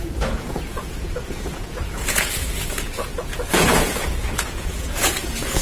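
A banana leaf being broken off the plant by hand: leaves rustling, then one sharp snap of the leaf stalk about three and a half seconds in, the loudest sound here.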